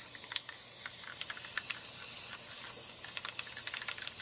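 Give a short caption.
Aerosol spray paint can (Rust-Oleum American Accents, blue) hissing as paint is sprayed onto canvas.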